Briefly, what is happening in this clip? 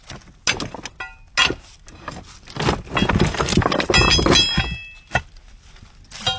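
Loose rocks being pulled from a rubble pile and set down, knocking and clattering against each other with a few sharp, ringing clinks.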